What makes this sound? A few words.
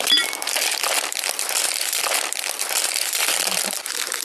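samovar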